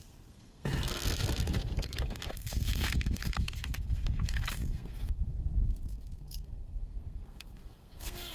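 Plastic fishing-lure packaging crinkling and crackling as it is handled and opened by hand close to the microphone, with clicks and handling bumps. It is loud and dense from about half a second in to about halfway, then thins to a few scattered clicks, and near the end there is a short whirr that falls in pitch.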